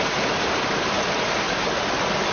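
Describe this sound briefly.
A small waterfall and rocky mountain stream rushing steadily.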